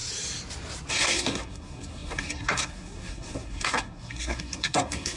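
Irregular light metallic clinks and knocks of hand tools and car parts being handled during motor mount removal, with one sharper knock near the middle.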